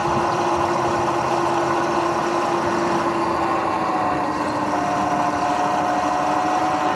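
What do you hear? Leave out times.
Sur-Ron electric dirt bike's motor and chain drive whining steadily at cruising speed.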